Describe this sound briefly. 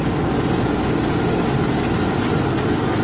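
An engine running steadily at one constant speed.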